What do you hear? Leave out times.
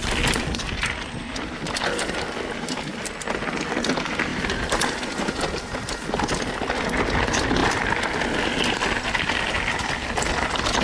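Mountain bike descending a rough, stony trail: the tyres rumble and crunch over the ground and the bike knocks and rattles over bumps. Wind rumbles on the microphone throughout.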